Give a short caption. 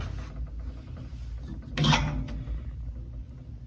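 Steel quick-change lathe tool holders clinking and knocking against each other and their rack as a hand handles them.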